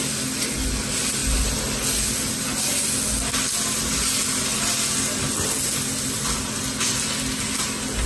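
Gram-flour (besan) pancake batter sizzling steadily on a hot flat griddle (tawa), with a few soft scrapes of a spatula spreading it.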